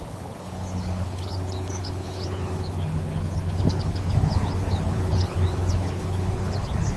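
Many small birds chirping, with short high calls tumbling over one another, over a steady low drone.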